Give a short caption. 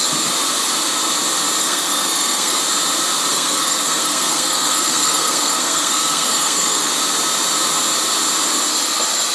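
Vacuum cleaner with hose and floor wand running steadily, a constant whine over the rush of air.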